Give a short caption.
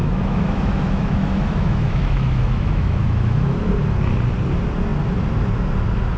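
Steady city street traffic: car and motorbike engines running and passing.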